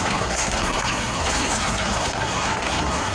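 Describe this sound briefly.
Bicycle tyres rolling over icy, crusted snow: a steady crunching crackle with scattered sharp clicks.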